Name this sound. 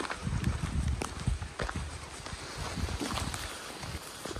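footsteps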